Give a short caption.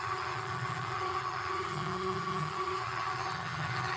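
CNC router's spindle motor running with a steady high whine while a chamfer bit cuts a small chamfer around a hole in an aluminium plate.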